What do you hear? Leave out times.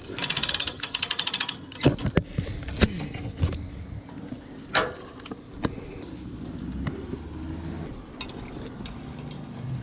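Knocks and thumps of footsteps and gear on a fiberglass boat deck.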